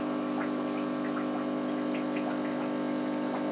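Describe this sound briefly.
Aquarium pump humming steadily.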